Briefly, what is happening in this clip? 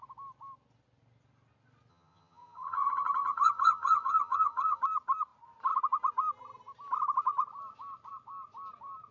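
Local zebra dove (perkutut) cooing.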